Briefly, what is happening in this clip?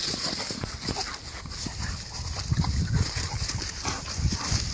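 Several dogs play-fighting at close range: irregular scuffling and jostling, with dog sounds now and then.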